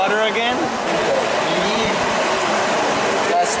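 Voices talking over the steady rush of a whirlpool pool's bubbling water jets.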